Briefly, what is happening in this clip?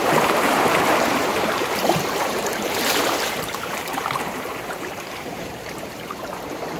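Calm sea waves breaking gently on the shore.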